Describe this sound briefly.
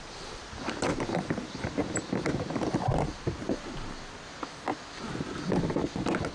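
Hard plastic modular storage case being handled and its metal side latches snapped.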